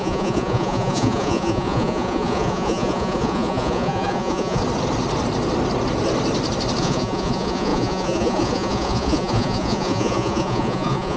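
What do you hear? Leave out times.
Semi truck's diesel engine running steadily at low speed while the truck reverses slowly.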